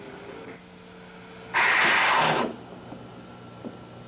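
A short hiss of compressed air from a truck's S-cam air brake system as the brake is worked. It starts abruptly about two seconds in and fades after about a second.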